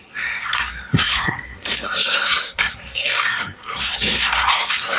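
Curry rice being mixed by hand on a steel plate: wet squishing and fingers scraping on the metal in irregular bursts, with a few sharp clicks and a louder stretch near the end.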